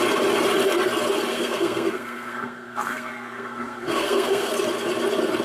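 Drill press running with its bit boring into walnut, a steady motor hum mixed with the noise of the cut. The sound eases for about a second and a half past the halfway point, then picks up again.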